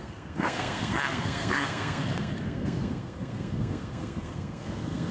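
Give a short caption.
Kawasaki KX250 dirt bike engine running hard on approach.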